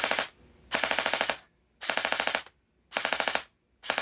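Electric MP5-style gel blaster test-firing on full auto with a stiffer M90 spring in its metal-geared gearbox: four short bursts of about half a second each, roughly a second apart, each a rapid run of shots as the gearbox cycles.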